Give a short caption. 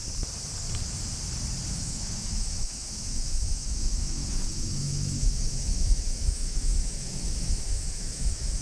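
A chorus of cicadas, a steady high drone.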